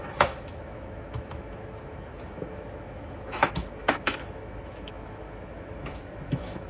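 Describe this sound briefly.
Things being handled and set down on a desk: scattered taps, clicks and knocks as a tablet and its folding case are moved about.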